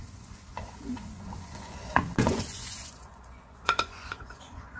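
Egg-dipped toast sizzling in a nonstick frying pan, with a couple of spatula knocks and scrapes against the pan about two seconds in. The sizzle fades about three seconds in, and a short knock near four seconds comes as the toast goes onto a plate.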